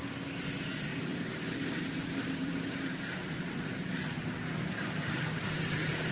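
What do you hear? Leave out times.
A steady low mechanical drone, like an engine running, with a faint wavering hum in it.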